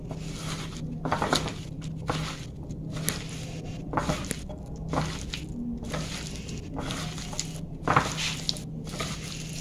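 A hand squishing and kneading cauliflower florets in a wet cornflour-and-flour batter in a steel bowl: irregular soft squelches and rubs over a steady low hum.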